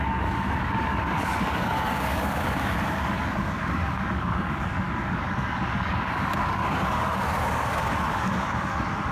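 Coal hopper cars of a long Union Pacific freight train rolling steadily past, a continuous noise of wheels on the rails.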